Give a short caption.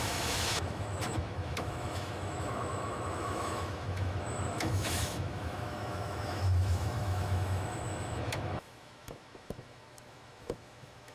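Assembly-hall machinery ambience: a steady low hum with motor whirs and scattered metallic clicks and knocks.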